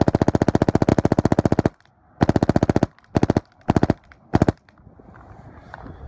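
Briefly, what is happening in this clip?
Angel A1 electropneumatic paintball marker firing in rapid strings.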